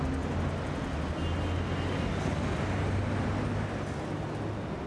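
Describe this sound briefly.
Street traffic ambience.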